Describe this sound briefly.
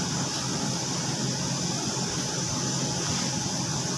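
Steady machinery drone with a constant high hiss, typical of commercial laundry machines running.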